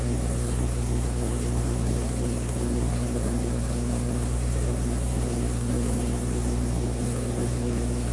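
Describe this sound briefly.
Steady, unchanging low hum made of several even tones, with a constant hiss over it.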